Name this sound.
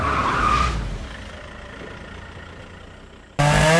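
motorcycle engine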